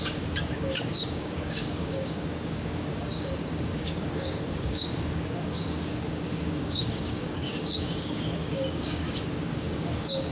Soundscapes > Nature
Burdocia dawn
Soundscape recorded in the early hours of the morning, from the window of a room on the first floor of a house in the Ferrara countryside, surrounded by a large green park. The recording was made using a ZOOM H1n handheld recorder with a windscreen. Many biophonic sounds can be heard:
pheasants;
doves;
fluttering and flapping sounds;
cuckoos;
crickets;
frogs;
crows and magpies
Other anthropophonic sounds are:
sounds of farm machinery in the background in the distance (mostly, I think, water pump engines extracting water from canals/ditches for irrigating fields);
a sound of a distant plane passing by over our heads;
Processing:
Low pass filter;
gentle denoising (ReaFIR);
volume boost
ambience, ambient, birds, field-recording, freesound20, italy, nature, outdoor, summer